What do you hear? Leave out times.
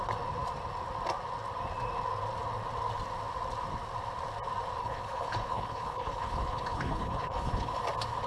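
Wind rushing over a bicycle-mounted camera's microphone as the bike rides at speed in a pack, with road and drivetrain noise and a steady high hum.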